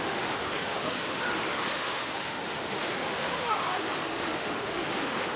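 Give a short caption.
Steady rush of water and wind on the open deck of a river cruise boat under way, with a few faint voices in the background.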